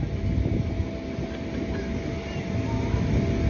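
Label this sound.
mechanical bull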